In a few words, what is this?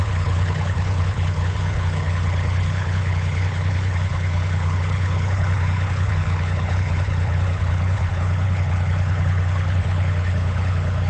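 motorcycle engine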